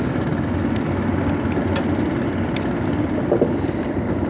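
Small river boat's engine running steadily, a low even rumble, with a few light ticks and one short knock about three and a half seconds in.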